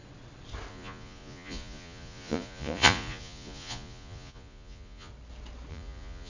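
Several knocks and clunks on a wooden desk, the two loudest about two and a half and three seconds in.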